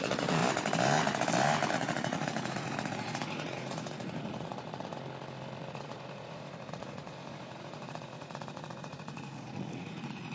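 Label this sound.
paramotor engine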